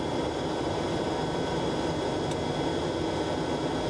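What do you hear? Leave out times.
Cabin noise of a BAC One-Eleven taxiing: a steady low rumble from its rear-mounted Rolls-Royce Spey turbofans.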